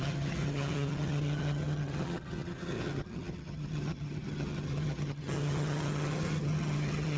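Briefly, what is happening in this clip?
1982 Suzuki GS1100E's air-cooled inline-four engine running under way, heard from the bike, its pitch rising and falling with the throttle.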